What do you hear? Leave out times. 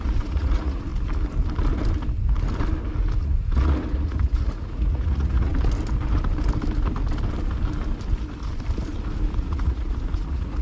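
Wind rushing over a handlebar-mounted action camera's microphone, mixed with mountain bike tyres rolling over dirt and leaves on a fast singletrack descent.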